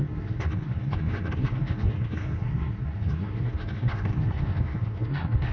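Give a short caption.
Steady low rumble of a moving bus's engine and tyres on the expressway, heard from inside the passenger cabin, with scattered light clicks and rattles.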